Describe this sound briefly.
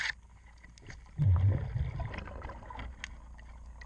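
Scuba diver's regulator breathing underwater: a hissing inhale.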